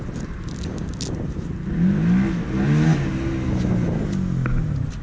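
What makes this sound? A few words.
motorcycle engine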